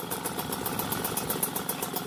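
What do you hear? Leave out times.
Small engine on a motorized bicycle idling steadily, with a fast, even ticking.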